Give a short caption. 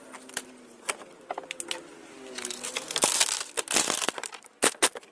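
Plywood mold panels being pried and torn away from the inside of a freshly laid fiberglass boat hull, an irregular run of sharp cracks, snaps and tearing.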